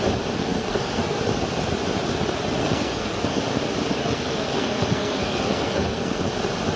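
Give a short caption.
Giant anar fountain firework spraying sparks: a steady, unbroken rushing hiss.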